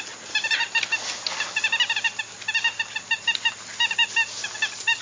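Dog's squeaky toy squeaking over and over as puppies bite and chew it. The short squeaks come in quick clusters of two or three, all at the same pitch.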